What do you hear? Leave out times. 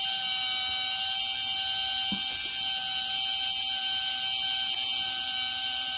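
Small electric motor of an RC truck's motorised lift-axle mechanism running steadily, winding the axle up along its screw thread, a thin even whine.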